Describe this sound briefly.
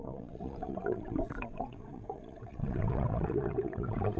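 Scuba breathing heard underwater.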